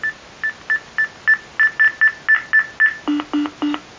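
Contour Surface Sound Compact Bluetooth speakerphone beeping at each press of its volume-up button: about four short high beeps a second, growing louder as the volume rises. Near the end come three lower tones, the signal that the volume has reached its limit.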